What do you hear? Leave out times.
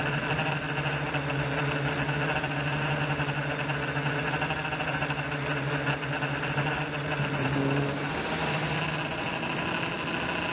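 Yuneec Typhoon G drone's electric motors and propellers in flight, a steady multi-tone buzz heard close up from the onboard camera.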